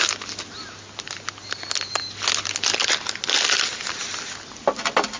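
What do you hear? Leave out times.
Hands rummaging in a drawstring bag of coffee gear: rustling fabric and plastic bags, with sharp clinks and knocks as metal items are taken out and set down.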